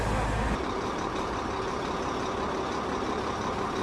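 Vehicle engine running steadily, with outdoor noise. A deep low rumble stops abruptly a little under a second in, leaving an even, steady background noise.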